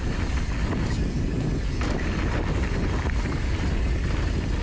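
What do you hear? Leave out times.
Wind rushing over the microphone and knobby tyres rolling over a dirt trail as a downhill mountain bike descends at speed, with a few knocks over bumps.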